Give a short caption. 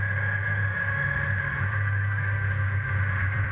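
Dirt-track race car engine heard from inside the cockpit, running loud and continuous as the car laps.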